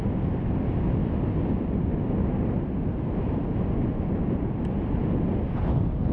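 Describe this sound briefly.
Wind buffeting the microphone while cycling at speed, a steady loud rumble with no distinct events.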